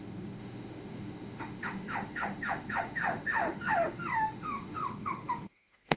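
A small animal whining in a quick run of about a dozen short cries, about three a second, each falling in pitch. They start after a second or two and stop suddenly near the end, over a low steady hum.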